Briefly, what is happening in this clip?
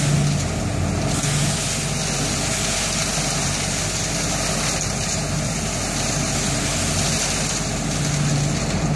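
ODB 650 trailer-mounted leaf vacuum running steadily, its engine and fan pulling raked leaves up the intake hose and blowing them into the truck box.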